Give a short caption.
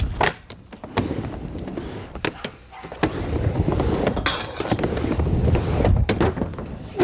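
Skateboard run on a wooden mini ramp: urethane wheels rolling back and forth across the plywood, with repeated sharp knocks of the trucks and board hitting and sliding on the coping at each wall. It begins with a heavy thump as the run starts from running steps.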